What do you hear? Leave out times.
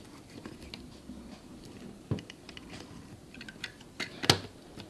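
Small clicks and light knocks of 3D-printed plastic model parts being handled and moved on a tabletop.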